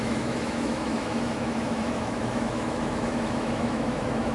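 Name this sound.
truck engine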